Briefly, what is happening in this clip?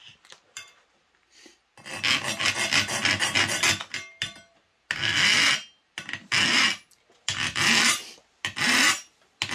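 Hand file rasping along the edge of a thin cut-steel flower blank held in locking pliers, cleaning up the cut edge. Quick runs of strokes come first.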